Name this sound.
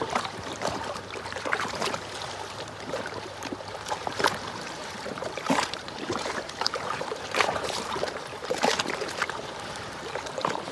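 sea waves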